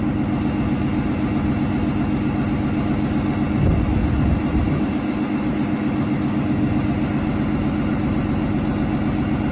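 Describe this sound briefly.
2017 International N13 inline-six turbo diesel idling steadily, heard from the open engine bay.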